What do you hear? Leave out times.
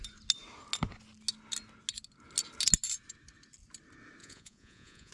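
Metal climbing gear on a rack, carabiners and protection, clinking and jangling in irregular sharp clinks.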